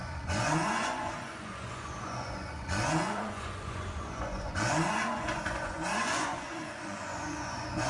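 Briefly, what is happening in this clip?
BMW 435i's turbocharged 3.0-litre inline-six through an Armytrix valvetronic exhaust.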